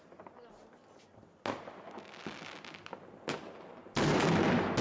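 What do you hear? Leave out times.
New Year's Eve fireworks and firecrackers going off.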